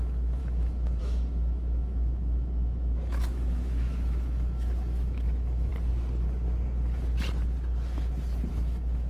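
A few shutter clicks from a Canon EOS 5D Mark III taking tethered frames, spaced a couple of seconds apart, over a steady low rumble.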